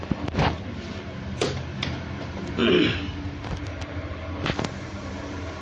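Steady low hum of a running ceiling fan, with scattered light clicks and knocks. A short vocal sound comes about three seconds in.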